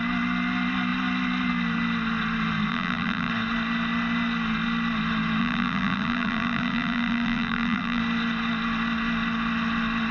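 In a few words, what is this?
race car engine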